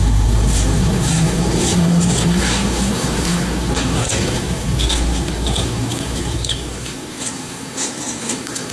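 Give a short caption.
Hand carving gouge paring limewood.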